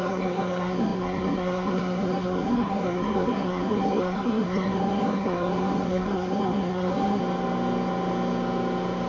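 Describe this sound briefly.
Ankarsrum stand mixer running steadily, its motor humming as the stainless steel bowl turns bread dough against the roller and scraper.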